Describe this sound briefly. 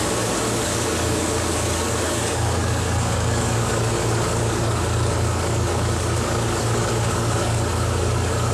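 An old Fiat 480 tractor's diesel engine running steadily under load, driving a belt-driven wheat thresher whose drum whirs as wheat is fed in and threshed grain pours out. A continuous low, even drone with no breaks.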